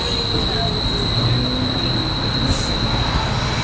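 Portland streetcar slowing as it pulls in to a stop: its traction motor whine falls slowly in pitch, with a steady high-pitched whine that fades out about three seconds in, over a low rolling rumble.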